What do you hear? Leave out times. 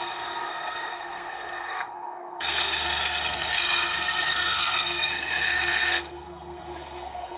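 Bandsaw blade cutting through a thin strip of wood, an even hissing rasp.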